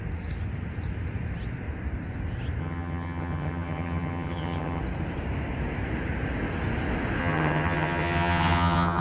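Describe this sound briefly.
Small birds chirping in short high notes over a steady low rumble.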